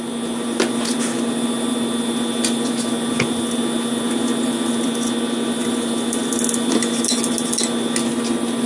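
A steady low hum fading in, with a few sharp clicks and light taps from handling a grease tube and the metal recoil starter housing.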